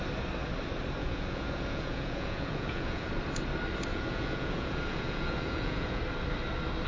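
Steady drone of a ship under way: engine and machinery noise mixed with rushing air, with a few faint steady tones running through it.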